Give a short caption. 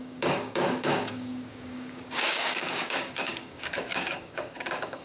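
Light, rapid taps of a small hammer on a screwdriver, bending back the metal locking tabs on the oil passageway pipe bolts of a motorcycle crankcase.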